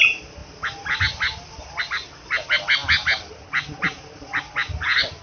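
Sooty-headed bulbul calls: a run of short, harsh notes, several a second, in broken clusters.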